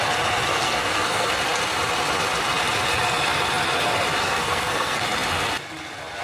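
Onion-tomato masala simmering and sizzling steadily in a pot, a constant hiss that dips briefly about five and a half seconds in.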